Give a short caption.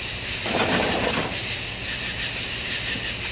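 Steady high chirring of night insects.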